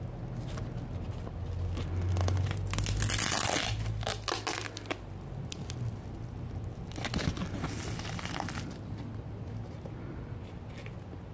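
Hook-and-loop (Velcro) fastener being peeled apart: one long, loud rip about three seconds in, a few short rips right after, and a softer, longer peel around the middle.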